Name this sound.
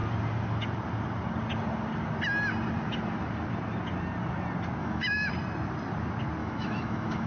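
osprey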